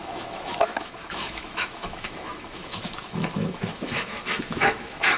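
A Rottweiler and a beagle play-fighting, with short breathy panting sounds coming faster and louder in the second half. A single sharp knock sounds about a second in.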